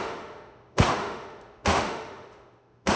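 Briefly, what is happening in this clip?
Semi-automatic pistol fire echoing off concrete walls.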